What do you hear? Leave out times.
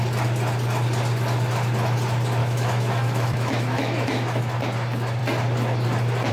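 A steady low machine hum runs throughout.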